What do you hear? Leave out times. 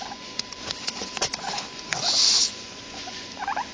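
Hairless guinea pig (skinny pig) squeaking.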